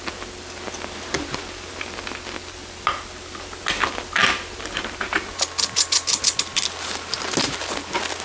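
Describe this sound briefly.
Scattered clicks and knocks of RPK machine-gun parts and hand tools being handled and fitted together on a workbench during reassembly.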